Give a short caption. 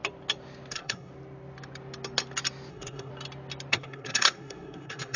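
Lug wrench on the wheel's lug nuts, giving irregular sharp metal clicks and clinks as the nuts are snugged tight, with a faint steady low hum underneath.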